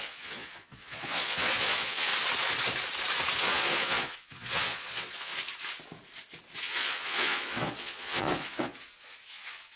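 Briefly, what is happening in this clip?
Plastic parcel wrapping crinkling and tearing as it is pulled open by hand, in irregular rustles. A few duller bumps come from the cardboard box being handled.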